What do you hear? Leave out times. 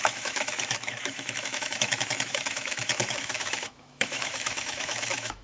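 Wire whisk beating crêpe batter in a metal bowl: fast, steady rattling of the wires against the bowl.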